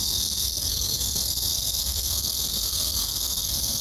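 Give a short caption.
Blackish cicada (Cryptotympana atrata) singing.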